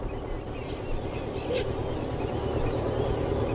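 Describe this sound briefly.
Many small birds chirping and twittering over a steady background hiss.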